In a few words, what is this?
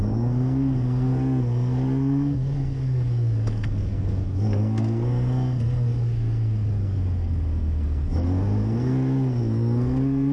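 car engine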